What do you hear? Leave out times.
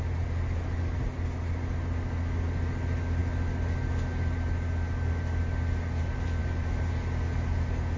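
Steady interior drone of an Alexander Dennis Enviro400 MMC (E40D) diesel double-decker bus cruising along the road: a strong low engine and drivetrain hum mixed with road and tyre noise. A faint steady high whine runs over it.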